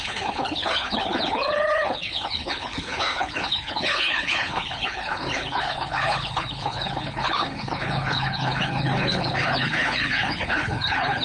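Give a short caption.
A flock of chickens clucking continuously, many short calls overlapping.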